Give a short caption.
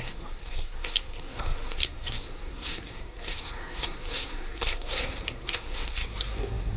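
Close-miked eating by hand: wet chewing and lip smacking of rice and chicken curry, with squishy sounds of fingers mixing rice into oily gravy.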